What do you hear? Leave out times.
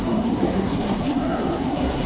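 Outdoor ambience.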